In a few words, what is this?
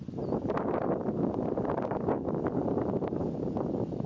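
wind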